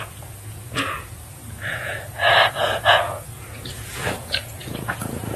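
A girl's short breathy huffs and gasps, muffled by a blanket held over her mouth, the loudest a quick cluster of them about halfway through. Soft fabric rustling follows.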